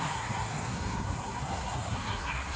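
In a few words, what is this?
bird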